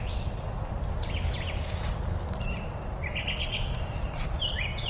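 A songbird singing short, high phrases again and again, several in a few seconds, over a steady low rumble.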